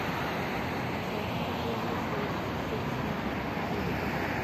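Steady rushing ambient noise, even throughout, with no distinct events.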